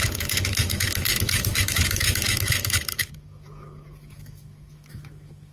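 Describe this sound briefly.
A leather edge rubbed with a wooden burnisher.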